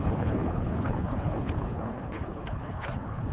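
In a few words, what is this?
footsteps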